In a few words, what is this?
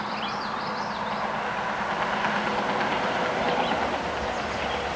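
vehicle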